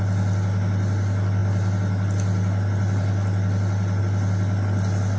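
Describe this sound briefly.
A steady low hum, with a few faint, soft clicks from someone eating chicken with their hands.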